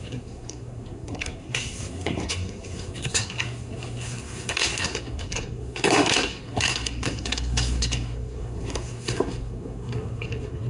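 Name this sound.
plastic pieces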